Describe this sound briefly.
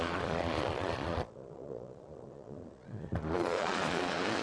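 F-4 Phantom II fighter jet making a fast low pass.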